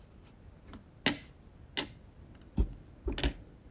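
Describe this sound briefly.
Small plastic miniature pieces clicking and tapping as they are handled and set down.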